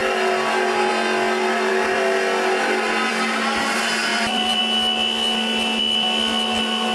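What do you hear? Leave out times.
Clansman Dynamics G30P grinding manipulator's abrasive disc grinding a metal casting, a steady machine drone.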